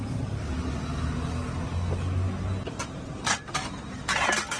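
A motor vehicle engine running with a steady low hum that stops about three seconds in, followed by clattering of steel serving plates being handled.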